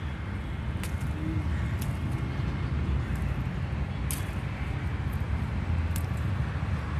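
Steady low rumble with a few sharp clicks scattered through it, as green beans are picked by hand from the plant.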